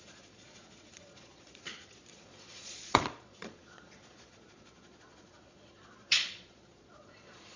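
Spice shaker containers being handled while seasoning meat: a short shaking hiss and a few sharp knocks and clicks as the containers are shaken and set down, the loudest about two and a half seconds in and another about six seconds in.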